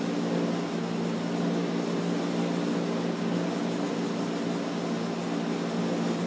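A steady machine hum over a constant hiss, holding one even pitch with no change.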